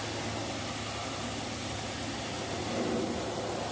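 Pressure washer jet spraying water over a diesel truck engine: a steady hiss with a low hum under it in the first second.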